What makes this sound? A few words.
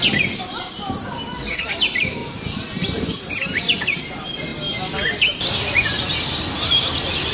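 birds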